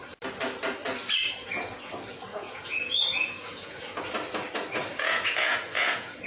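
Caged Javan myna chattering in loose bursts: a harsh, scratchy call about one and a half seconds in, a couple of short whistled notes around three seconds, and another cluster of scratchy notes near the end.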